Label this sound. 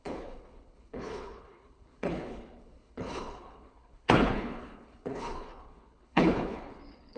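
footsteps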